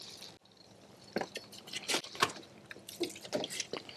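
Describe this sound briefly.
Scattered crunching and rustling handling noises.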